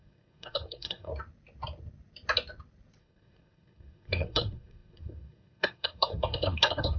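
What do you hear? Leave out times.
Computer keyboard typing: irregular keystrokes in short runs.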